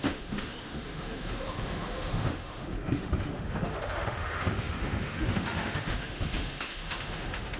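Ghost train car rattling and clattering along its track, with a hiss about one and a half seconds in.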